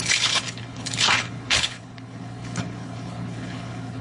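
Aluminium foil crinkling as a foil-wrapped tortilla is unwrapped, in a few bursts over the first two seconds, the last one sharp. After that only a low steady hum is left.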